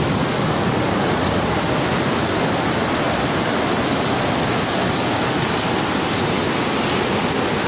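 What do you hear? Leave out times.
Steady outdoor ambience.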